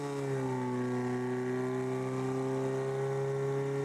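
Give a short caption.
Portable fire pump's engine running flat out at high revs while pumping water through the attack hoses.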